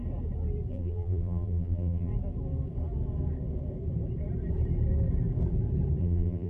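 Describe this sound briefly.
Suzuki Lapin kei car driving, heard from inside the cabin.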